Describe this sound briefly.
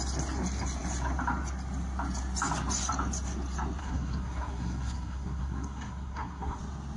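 Tata Hitachi crawler excavator's diesel engine running steadily as it digs, with a low hum throughout and occasional sharp knocks.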